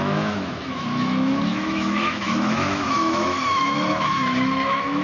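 A car's engine revving up and down while its tires squeal as it slides and spins its wheels, with a long, steady squeal through the middle.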